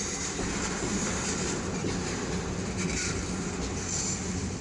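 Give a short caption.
Freight train of loaded ethanol tank cars rolling slowly past on track in poor repair: a steady rumble of wheels with clacking over the rail joints.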